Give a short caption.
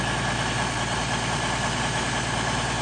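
CrossCountry Voyager diesel multiple unit's underfloor diesel engines running steadily at a station platform.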